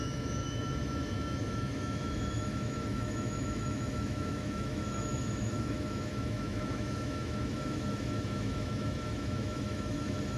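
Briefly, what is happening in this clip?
Cabin noise inside a Bombardier Learjet 75: its rear-mounted Honeywell TFE731 turbofans run with a steady rumble and a constant whine.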